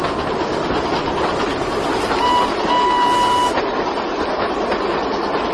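Toy steam engines running steadily through snow, the train rumbling on throughout. About two and a half seconds in, a steam whistle gives a short toot, then a longer one.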